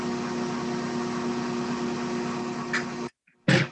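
A steady machine hum with an even hiss and a couple of held tones, which cuts off suddenly about three seconds in.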